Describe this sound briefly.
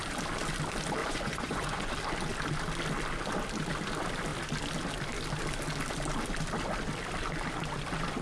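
Water trickling steadily from a bamboo pipe into a bamboo pool full of water.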